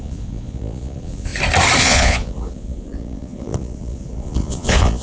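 Handling noise as the phone camera is moved about on the porch beside a plastic bucket of joint compound: a scraping rustle lasting about a second, about two seconds in, then a few light ticks and a sharp knock near the end.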